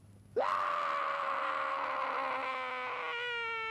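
A loud, long scream breaks out suddenly about half a second in and is held on one slowly falling pitch, growing cleaner in tone near the end.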